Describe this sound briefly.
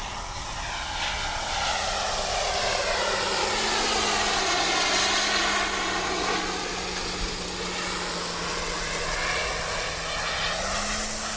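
EvoJet 220 turbine of a BVM Renegade radio-controlled model jet, flying two passes overhead. On each pass its whine and rush sweeps down and back up in pitch as it goes by.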